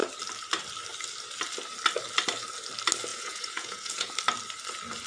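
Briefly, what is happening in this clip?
Sliced onions and whole green chillies frying in hot oil in an aluminium pressure cooker, a steady sizzle, while a wooden slotted spoon stirs them with repeated scrapes and taps against the pot. The onions are being sautéed until golden.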